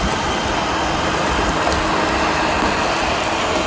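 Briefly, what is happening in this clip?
iLife A10 robot vacuum running across a hardwood floor, its side brush turned down to 5% speed: a steady motor and suction whir that grows louder as it passes close.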